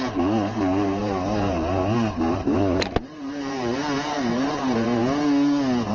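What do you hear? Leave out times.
Dirt bike engine revving up and down in quick, repeated surges as the bike works its way up a steep, rocky slope.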